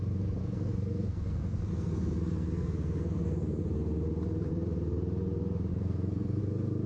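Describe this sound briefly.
Yamaha sport motorcycle's engine running under way, close to the handlebar-mounted camera.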